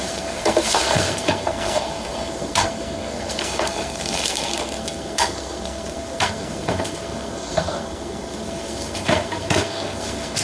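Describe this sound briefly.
An HP laptop being handled on a table: scattered light taps, knocks and rubbing as it is tilted and set down.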